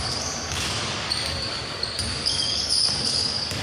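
Basketball game play: the ball bouncing on the court and players' sneakers squeaking in short high chirps as they run and cut.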